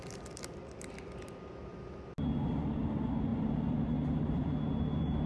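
Crinkly clicks of a clear plastic bag of rusk biscuits being handled. About one and a half seconds in it cuts to the steady low rumble of a moving vehicle heard from inside its cabin, with a faint thin steady whine above it.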